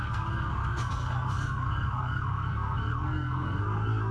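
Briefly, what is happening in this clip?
Fire engine siren sounding a fast yelp, loud and close by.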